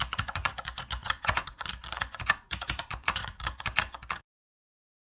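Rapid, uneven clicking of computer-keyboard typing, which stops abruptly about four seconds in.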